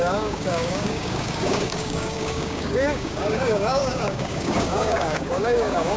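People's voices on deck over the steady low drone of a boat's engine.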